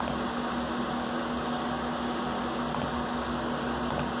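Steady hiss and low hum of a laptop's cooling fan, with three faint clicks spread through it.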